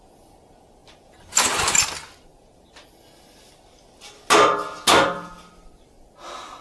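A portable generator being pull-started by hand: one rasping pull on the recoil cord, then two harder pulls about half a second apart, each turning the engine over briefly before it dies away without catching.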